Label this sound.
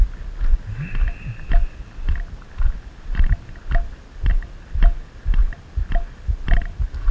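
footsteps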